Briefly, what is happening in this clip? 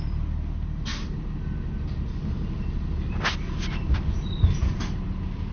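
Inside an Ikarus V127 city bus under way.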